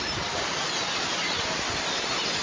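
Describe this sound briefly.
Surf breaking and washing up the beach in a steady rush, with a few faint, short gull cries above it.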